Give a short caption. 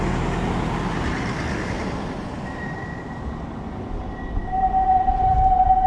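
City tram sounds in the street.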